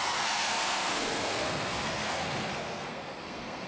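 F/A-18 jet's engines at full power during a catapult launch off an aircraft carrier deck: a steady rushing noise that eases off near the end as the jet pulls away.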